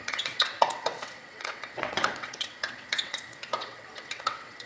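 Balls of puff puff dough deep-frying in hot oil in an aluminium pot, the oil crackling with many irregular sharp pops.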